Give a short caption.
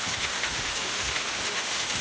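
Hail and rain pelting a wooden deck, patio furniture and gravel in a dense, steady hiss of countless small impacts.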